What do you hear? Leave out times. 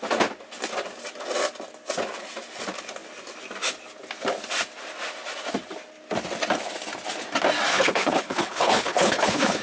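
Packaging being handled.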